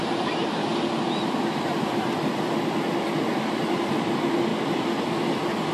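Airliner cabin noise on the landing approach: the steady roar of jet engines and rushing airflow heard inside the cabin, with a steady hum running through it.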